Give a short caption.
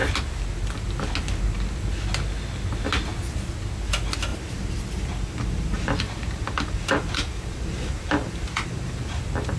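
Irregular small clicks and taps of a diamond painting drill pen picking round drills out of a plastic tray and pressing them onto the canvas, over a low steady hum.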